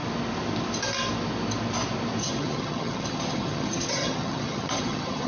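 Kitchen tongs clinking against a nonstick frying pan as cooked shrimp are picked out one at a time: several light, separate clicks over a steady low hiss.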